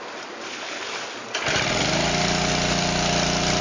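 Running water, then about a second and a half in a small engine of a portable water pump starts abruptly and runs steadily and loudly.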